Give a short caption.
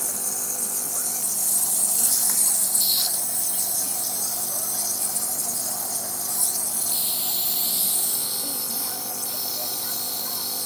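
Nebulizer compressor running steadily, a hum with a high hiss, while a child is given a breathing treatment.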